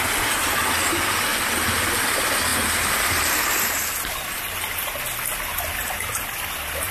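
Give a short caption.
Small mountain stream running and trickling over rocks, a steady rush of water.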